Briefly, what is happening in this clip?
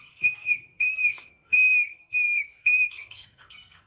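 Grey francolins calling.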